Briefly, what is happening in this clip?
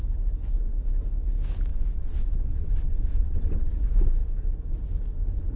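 A car driving along a road, heard from on board: a steady low rumble of road and engine noise.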